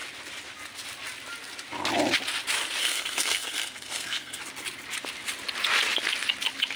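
Several dogs eating rice from a metal tray, their mouths making wet chewing and lapping clicks. About two seconds in, one dog gives a short call. Near the end there is a quick run of louder smacking clicks.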